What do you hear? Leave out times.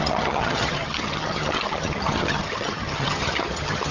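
Footsteps and dry grass stems crackling and brushing against a body-worn camera as someone walks through tall dry grass, a run of irregular clicks and rustles.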